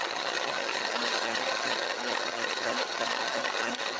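Blendtec countertop blender running steadily at high speed, blending soaked almonds and hazelnuts with water into a thick nut milk.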